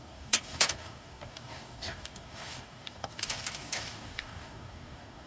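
Scattered sharp clicks and light rattles of multimeter test leads and alligator clips being handled and clamped onto a car battery's terminal; the loudest two clicks come about half a second in.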